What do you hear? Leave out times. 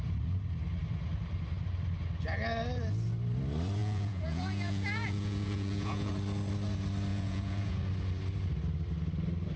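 Side-by-side UTV engine running steadily from inside the cab, revving up and easing back down several times.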